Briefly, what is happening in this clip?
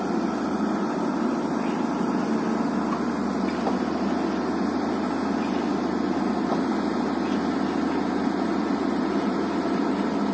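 Tata Hitachi EX110 Super excavator's diesel engine running steadily at an even speed.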